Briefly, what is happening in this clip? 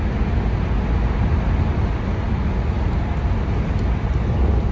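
Steady rumble of road and wind noise inside a moving car.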